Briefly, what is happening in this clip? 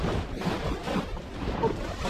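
Wind buffeting the microphone, with a continuous rumble and uneven gusts, over small waves breaking and washing on a sandy shore.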